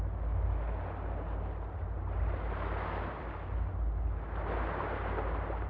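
Wind rushing over the microphone, swelling and easing, over a steady low rumble from the yacht's engine; the sound cuts out for an instant near the end.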